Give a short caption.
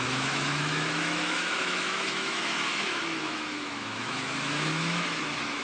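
Mercedes-Benz G-Class off-roader's engine revving under load as it pushes through deep mud ruts.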